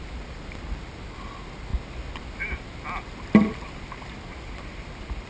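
Dragon boat paddles stroking through lake water, with wind rumbling on the microphone. One short, sharp sound stands out about three seconds in.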